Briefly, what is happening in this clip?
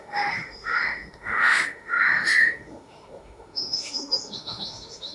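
Crows cawing over and over in two runs of short calls.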